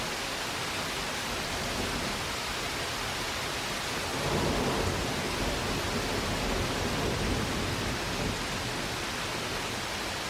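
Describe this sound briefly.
Steady rain.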